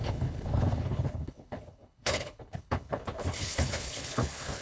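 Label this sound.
washing machine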